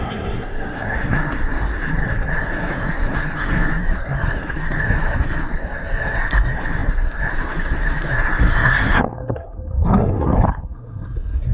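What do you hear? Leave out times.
Sea water rushing past a camera mounted on a bodyboard riding through the surf, with wind buffeting the microphone.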